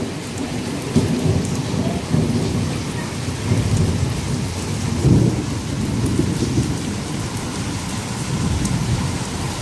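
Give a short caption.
Heavy rain falling steadily on a flat concrete rooftop.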